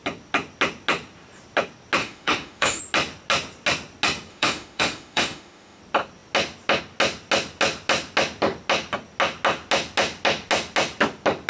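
Steady hand-hammer blows, about three a second, on split-bamboo roofing being fastened to a hut's pole frame, with a short pause about five and a half seconds in.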